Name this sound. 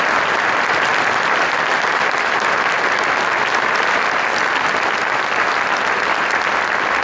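applause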